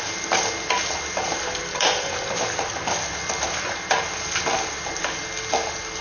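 Spatula stirring and scraping in a metal kadai, with a handful of sharp knocks against the pan, the clearest about one and a half seconds in. Grated coconut, shallots, garlic and chillies are being sautéed in a little oil with a light sizzle, until the coconut loses its raw smell.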